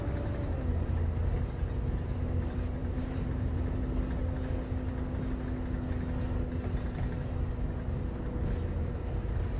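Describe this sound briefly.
Volvo B7TL double-decker bus heard from inside the passenger saloon while under way: a steady engine drone and road rumble with the bus's hoover-like whine.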